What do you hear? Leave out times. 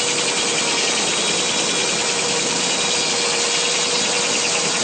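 Frick 00 circular sawmill blade cutting through a southern yellow pine log: a loud, steady rush of sawing with a constant tone running through it, over the running power unit that drives the mill.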